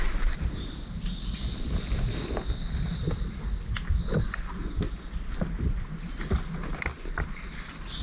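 Steady high-pitched insect drone of tropical rainforest, with scattered footsteps and small clicks on the rocky, leafy path.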